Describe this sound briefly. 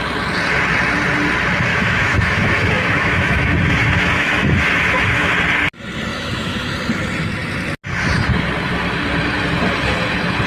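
Kobelco hydraulic excavator working, its diesel engine running steadily under load as the boom lowers.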